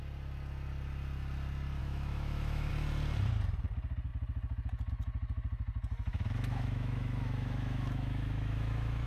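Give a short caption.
CFMoto CForce 520L ATV engine running while plowing snow.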